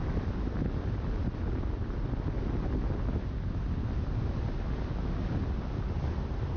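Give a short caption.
Wind blowing on the microphone with a steady low rumble, over the wash of waves on the open sea.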